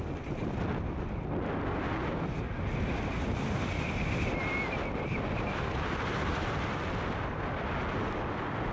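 Wind buffeting a helmet-mounted camera's microphone on a fast mountain-bike descent, a loud, steady rush, with the bike rolling over loose volcanic gravel.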